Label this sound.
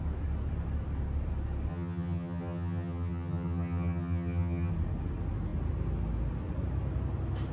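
traffic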